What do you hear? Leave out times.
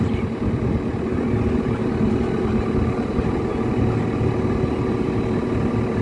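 Diesel engine of a JCB telehandler running steadily under load while its hydraulic boom raises and extends a bucket full of bricks.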